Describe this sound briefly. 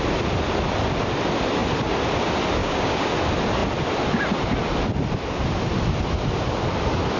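Steady rushing roar of mountain waterfalls pouring over rock, with wind buffeting the microphone.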